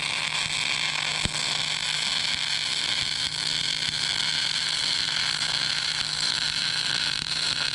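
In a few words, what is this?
MIG welder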